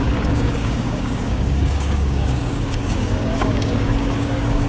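Lamborghini Huracán's V10 engine running at steady revs as the car drives, a level drone with no big rev rise.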